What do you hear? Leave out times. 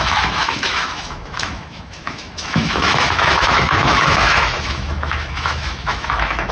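Two dogs, one a miniature dachshund, play-wrestling.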